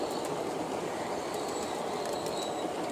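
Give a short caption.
G-scale model passenger cars rolling along garden-railway track.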